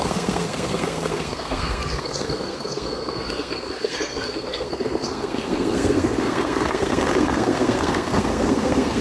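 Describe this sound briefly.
A cow being milked by hand.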